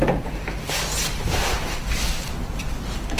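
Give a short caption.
Cladding gauges being set in place on a fibre cement cladding board.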